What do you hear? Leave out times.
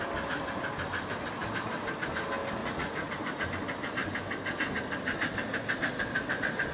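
Scale-model train running on the track.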